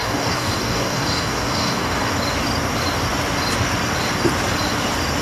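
Crickets chirping in an even rhythm, about two chirps a second, over a steady high insect trill.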